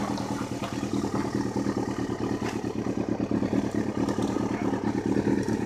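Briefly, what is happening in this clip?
Kawasaki sport bike engine idling steadily while still warming up.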